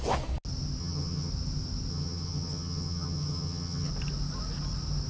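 Steady high-pitched insect chorus, crickets, over a continuous low rumble. It starts abruptly about a second in, right after a short burst of sound.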